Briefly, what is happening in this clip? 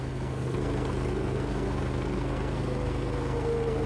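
Kohler engine of a Woodland Mills HM126 band sawmill running under load as the blade is pushed through a live oak log.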